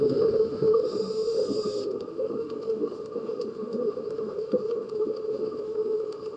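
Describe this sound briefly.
Scuba regulator breathing heard underwater through a camera housing.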